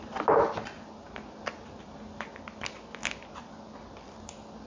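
Foil lid of a Nongshim Meoktaekkang cup ramen crinkling as it is peeled back, loudest about half a second in. Scattered crinkles and clicks follow as the plastic sauce sachet is handled.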